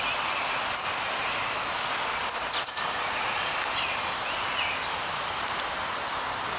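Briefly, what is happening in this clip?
Outdoor park ambience.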